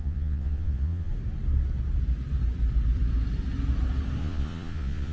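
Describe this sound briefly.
Highway traffic passing, a steady low rumble of engines and tyres.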